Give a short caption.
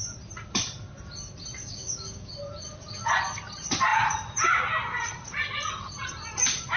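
Several birds calling: quick high chirps repeat throughout.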